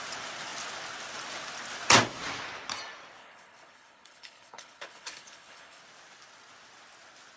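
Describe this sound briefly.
Steady rain falling.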